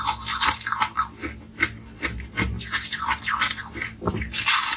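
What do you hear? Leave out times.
Ice being crunched and chewed close to a clip-on microphone. Bouts of rapid cracking as the pink-and-white ice breaks between the teeth alternate with quieter grinding and chewing.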